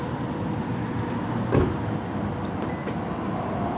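Steady low background rumble with a faint hum, broken once, a little under two seconds in, by a single short thump.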